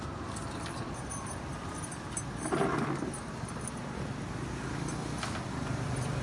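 Steady road-traffic rumble with scattered light metallic clinks from kitchen utensils being handled. A low engine hum grows steadier in the second half.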